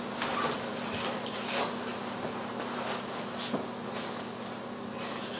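Kitchen knife trimming puff pastry on a wooden cutting board: a few faint, scattered taps and scrapes over a steady low hum.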